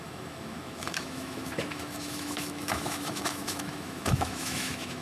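Scattered light clicks, taps and rustles, with one louder knock about four seconds in, over a faint steady hum.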